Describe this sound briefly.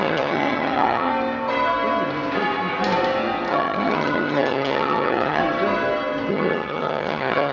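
Church bells rung full-circle by a band pulling ropes in change ringing, heard from the ringing chamber below the bells: a continuous, even stream of overlapping bell strokes in shifting order.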